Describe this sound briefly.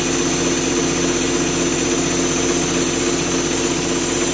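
Drywall hopper gun spraying texture mud with a steady hiss of compressed air, over the continuous hum of the air compressor that feeds it.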